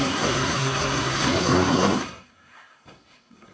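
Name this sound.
drill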